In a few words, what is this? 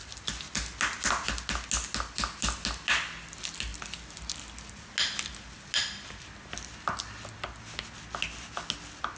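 fork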